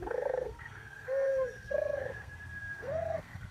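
Four short, pitched animal calls with a wavering, pulsing quality, each about half a second long, over a low background hum.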